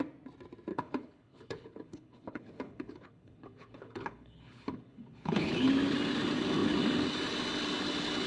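Plastic clicks and knocks as the lid is fitted onto an electric food processor bowl. About five and a half seconds in, its motor starts suddenly and runs steadily with a whine, chopping onions, ginger, garlic and green chillies.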